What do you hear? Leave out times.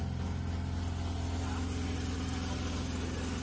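Engine of a van-mounted 350-bar high-pressure drain jetter running loud and steady with a pulsing beat.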